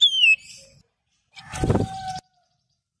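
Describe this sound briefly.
Javan fulvetta (wergan Jawa, flamboyan) singing in separate bursts. Some bursts are runs of four or five quick, high, down-slurred whistled notes, and there are pauses between bursts.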